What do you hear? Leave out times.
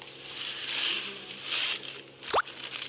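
Plastic packet of wheat vermicelli crinkling and rustling as the dry noodles are shaken out into a pot of boiling water, with small clicks and taps.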